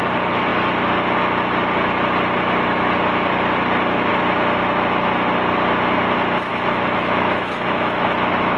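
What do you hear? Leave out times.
Gasoline four-stroke engine of a Brush Master 445cc wood chipper running steadily, with a few short knocks now and then.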